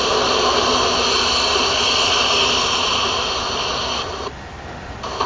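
Garden hose spray hissing steadily onto a planter of wet potting soil, cutting off about four and a half seconds in.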